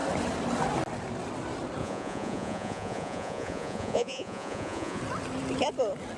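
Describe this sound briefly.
Steady rush of an indoor fountain's water jets splashing into the basin, under a background of voices.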